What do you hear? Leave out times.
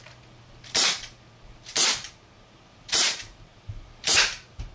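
HFC HG132 gas-powered airsoft revolver, filled with propane, firing a string.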